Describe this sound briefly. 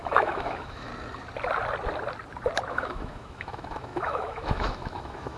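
Rustling and knocking from a spinning rod and reel being handled right at the camera, a sleeve brushing across it, with scattered clicks.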